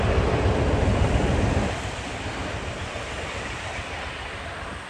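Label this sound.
train horn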